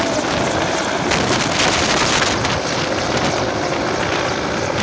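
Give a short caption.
Mil Mi-17 helicopter flying low overhead: steady noise from its rotors and twin turboshaft engines.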